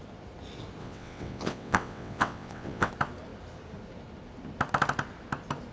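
Table tennis ball clicking sharply against the table and bats: single clicks a fraction of a second apart, then a quick flurry of clicks about five seconds in.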